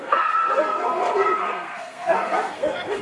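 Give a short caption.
Several dogs playing together and vocalizing almost continuously, with barks and whining and high-pitched cries that overlap one another.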